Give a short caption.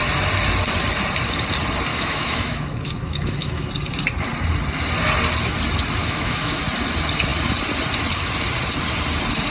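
Water spraying down onto a metal gas grill and splashing and streaming off its lid and control panel.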